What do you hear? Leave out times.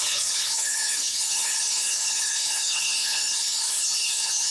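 Angle grinder cutting through the top of a stainless steel beer keg, its whine dipping and recovering as the disc bites the metal.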